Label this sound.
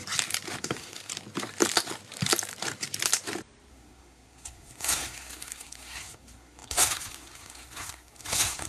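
slime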